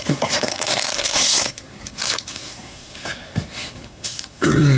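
Cardboard blaster box and plastic-wrapped trading card packs rustling and crinkling as a pack is pulled out of the box, with small clicks, for about the first second and a half. A brief vocal sound from a person near the end.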